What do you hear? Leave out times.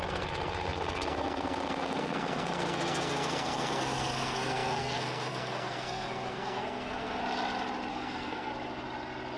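Robinson R44 Raven II helicopter flying low overhead: rapid rotor blade slap over the drone of its Lycoming six-cylinder engine.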